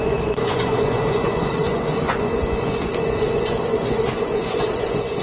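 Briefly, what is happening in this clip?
Electric arc welding on steel tubing.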